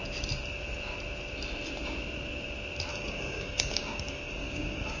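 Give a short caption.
Small precision screwdriver turning the tiny screws in the aluminium end cap of a portable M.2 SSD enclosure: a few light metallic clicks and scrapes of the tip against screw and casing.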